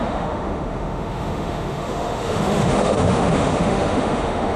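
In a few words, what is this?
waves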